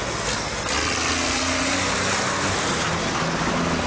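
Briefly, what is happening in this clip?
Tractor engines running steadily as tractors drive along a road in convoy.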